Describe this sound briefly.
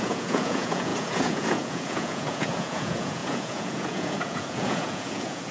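Flash-flood water rushing down a dry lakebed channel.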